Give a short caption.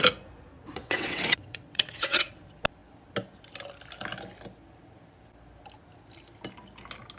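Ice cubes clinking and clattering into a stainless-steel tumbler and a glass mason-jar mug, in several bursts of sharp clicks.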